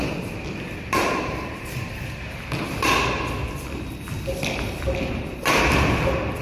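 A player's feet stamping and landing on a badminton court during footwork lunges: four heavy thuds, the loudest about five and a half seconds in, each ringing on in an echoing hall.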